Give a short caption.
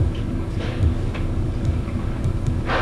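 Meeting-room tone.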